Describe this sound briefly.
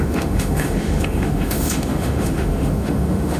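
A person chewing raw offal, with small wet mouth clicks over a low steady hum.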